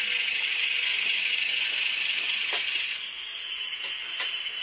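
Onboard sound decoder of an HO-scale Broadway Limited Trackmobile model playing its diesel engine sound through a tiny speaker, thin and hissy, with a few faint clicks.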